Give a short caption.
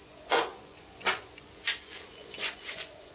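Scattered metal clicks, knocks and rubbing as a drill press vise and a small aluminium part are shifted and clamped on the cast iron drill press table.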